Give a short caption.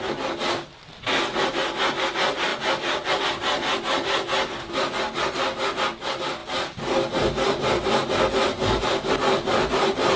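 Hand-rasping and sanding of a foam board blank with a Surform-style rasp and a sanding block: quick, steady back-and-forth scraping strokes.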